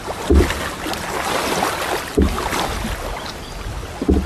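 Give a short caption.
Canoe being paddled on calm water: paddle strokes splashing through the water.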